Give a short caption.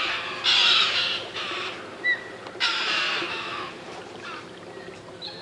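Crows cawing.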